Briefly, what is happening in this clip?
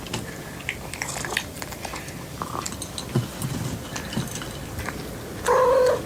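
Cat eating from a ceramic bowl: faint chewing and mouth sounds with scattered small clicks.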